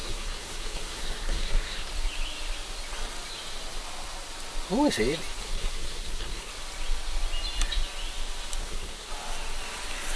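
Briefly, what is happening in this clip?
Honeybees buzzing around an open two-frame nucleus colony as a frame crowded with bees is lifted out for inspection, with a steady low rumble underneath.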